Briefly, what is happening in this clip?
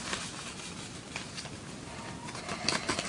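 Lined notebook paper being folded in half and creased by hand: scattered soft rustles and crinkles.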